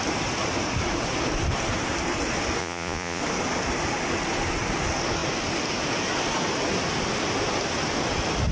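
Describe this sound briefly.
Typhoon rain and wind: a steady rush of heavy rain with no letup.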